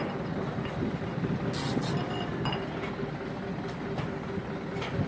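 Long-tail river boat's engine running steadily at low speed, with a few short metallic clinks.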